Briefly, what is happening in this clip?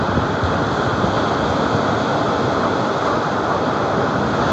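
Sea surf breaking and washing in a steady rush, with wind buffeting the microphone.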